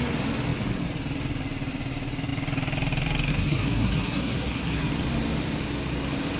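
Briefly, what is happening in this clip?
City road traffic heard from a moving vehicle: a steady engine hum that rises and falls in pitch as the vehicle speeds up and slows, over a constant wash of traffic noise.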